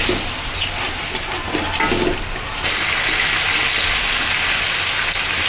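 Onion-and-spice masala sizzling in oil in an aluminium pot, stirred and scraped with a wooden spoon. About two and a half seconds in, the sizzle changes as raw rice and split lentils are dropped into the pot by hand and stirred.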